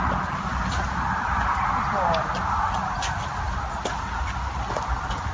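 A horse shifting and stepping about on gravel, a few soft hoof knocks over a steady low outdoor rumble.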